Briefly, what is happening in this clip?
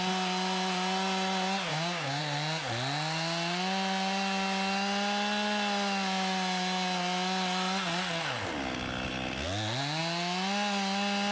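Chainsaw running near full throttle as it cuts lengthwise along the top of a log.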